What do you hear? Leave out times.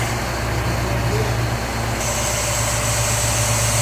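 Diesel engine of a mobile crane running steadily during a lift.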